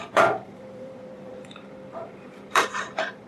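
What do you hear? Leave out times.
Small plastic and metal clicks and taps as the internal parts of a third-generation iPod are handled and fitted together.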